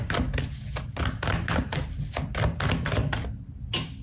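A tarot deck being shuffled by hand: a fast, uneven run of card slaps and clicks that stops about three and a half seconds in.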